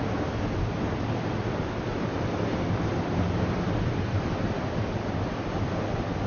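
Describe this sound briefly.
Sea surf breaking on a rocky shore, a steady, loud rush, mixed with wind on the microphone.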